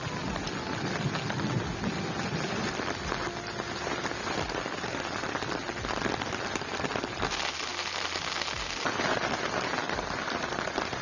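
Heavy rain falling, a dense patter of drops on leaves and nearby surfaces. It turns briefly hissier for a second or so about seven and a half seconds in.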